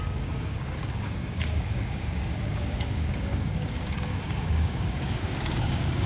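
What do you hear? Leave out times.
Road traffic close by: car and motor scooter engines running and moving past, over a steady low rumble.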